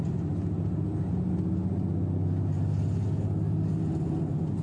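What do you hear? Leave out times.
City bus engine and road noise heard from inside the passenger cabin as the bus drives along, the engine note shifting up and down a little as it accelerates and eases off.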